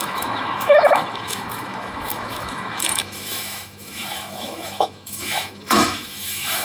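A barnyard fowl giving a short, rattling call about half a second in, with a softer call later. A single sharp knock, the loudest sound, comes about five and a half seconds in.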